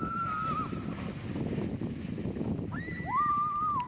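Long, high-pitched squeals from people sliding down a snowy slope on sleds: one drawn-out cry that breaks off about a second in, then two voices squealing together at different pitches near the end. A rough rustling noise runs underneath.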